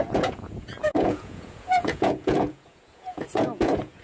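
Women's voices in short bursts of speech, with brief pauses between them.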